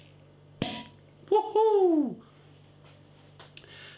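Cork popping out of a wire-caged, corked bottle of Belgian strong ale: a single sharp pop about a second in. It is followed by a short voiced exclamation that falls in pitch, then a faint hiss.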